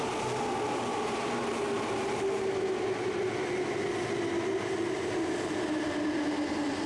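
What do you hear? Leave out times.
Meitetsu 100 series electric train running through an underground station platform.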